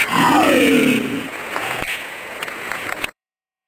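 A person's loud vocal cry, falling in pitch over about a second, followed by quieter rustling with a few sharp clicks; the sound cuts off abruptly a little after three seconds in.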